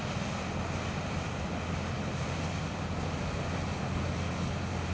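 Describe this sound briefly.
Diesel engine of a passing inland motor cargo vessel.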